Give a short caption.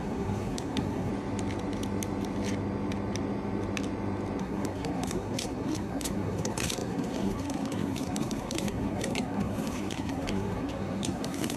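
Steady hum of a phone screen-separating machine running.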